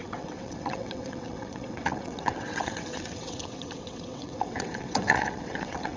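Hot oil bubbling and crackling steadily in a small saucepan as crushed-Takis-breaded fish nuggets deep-fry on a camp stove. Scattered pops and the clink of metal tongs against the pan come and go, loudest a little over four and a half seconds in.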